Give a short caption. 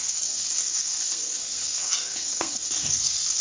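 Climbing perch (koi fish) frying in hot mustard oil in a kadai, a steady loud sizzle.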